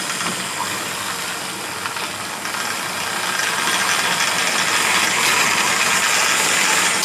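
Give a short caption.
A model railway train running on the layout track: a steady electric motor hum under a continuous rattle of wheels clicking over the rail joints.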